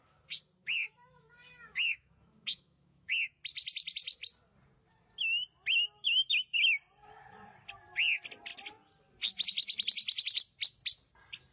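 Silver-eared mesia calling: sharp separate chip notes, a run of short whistled notes near the middle, and two fast rattling trills, one about four seconds in and one near ten seconds.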